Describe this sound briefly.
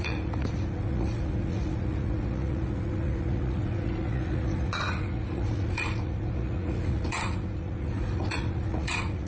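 Stiff dough being kneaded by hand in a steel mixing bowl.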